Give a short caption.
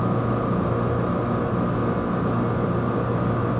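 York package air conditioner running in cooling mode, its Copeland scroll compressor giving a steady hum that does not change, with a hard start kit fitted to the compressor.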